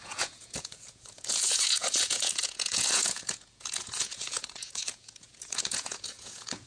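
Foil trading-card pack wrapper being torn open and crinkled by hand, loudest for a couple of seconds about one and a half seconds in, with softer rustling of the foil and cards around it.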